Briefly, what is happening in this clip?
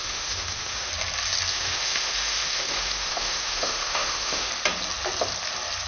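Chopped onions sizzling in hot oil with cumin seeds and green chillies in a kadai.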